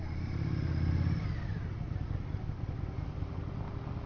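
A motor vehicle passing close by: its engine rumble is loudest about a second in, and a high whine drops in pitch as it goes past.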